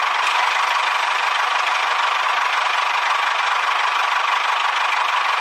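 Small electric motor of a DIY toy tractor running steadily, a continuous whirring buzz with a faint steady whine.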